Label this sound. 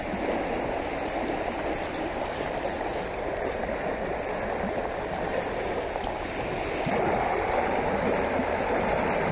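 river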